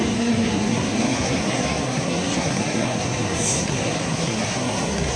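Steady engine and road rumble heard from inside a moving vehicle, with a low engine hum that fades out about halfway through.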